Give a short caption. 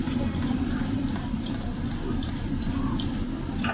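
Food sizzling on a steel teppanyaki flat-top griddle, a steady hiss.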